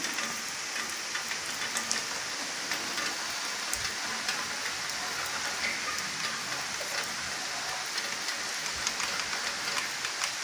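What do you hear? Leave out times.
Steady rain falling on wet paving and concrete, with scattered sharper drop ticks through it.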